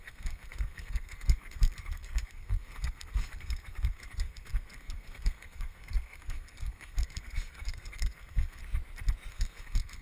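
Running footfalls, a steady train of low thuds at about three a second, picked up through a body-worn GoPro as its wearer jogs.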